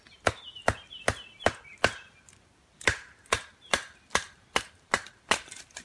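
Batoning: a wooden baton striking the spine of a Schrade SCHF36 fixed-blade knife, driving the blade down through a stick of rotten wood. There are about thirteen sharp knocks, some two and a half a second, with a short pause about halfway.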